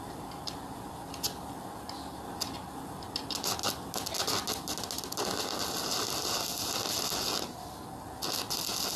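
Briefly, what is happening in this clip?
Stick-welding arc from a 120 A MMA inverter welder.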